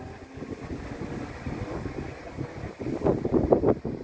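Class 313 electric multiple unit pulling away and receding, its running noise fading. Wind buffets the microphone in gusts, loudest near the end.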